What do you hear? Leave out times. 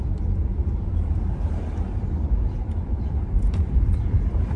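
Road and engine noise inside a moving car's cabin.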